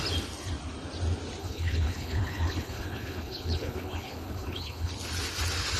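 A dog eating dry dog food mixed with rice from a plastic tub, with faint, irregular chewing and nosing sounds. Faint bird chirps come and go, and a rushing noise swells about five seconds in, loudest just before the end.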